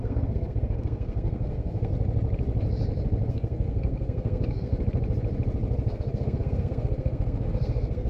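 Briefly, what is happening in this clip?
Royal Enfield motorcycle engine running steadily while the bike rides slowly over rough, rocky off-road ground, with a few faint light ticks and rattles over it.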